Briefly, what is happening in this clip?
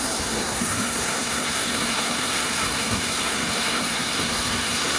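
Bosch electric paint sprayer running steadily while spraying: a continuous hiss of air and paint over a steady motor hum, with no change in speed.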